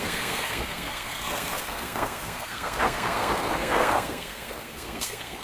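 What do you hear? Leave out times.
Waves washing on the shore, with wind buffeting the microphone.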